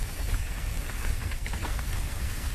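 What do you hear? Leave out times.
Scott Spark RC 900 cross-country mountain bike descending rocky singletrack: knobby tyres crunching over loose gravel and stones, with steady clicks and knocks as the bike clatters over rocks, and a low wind rumble on the camera's microphone.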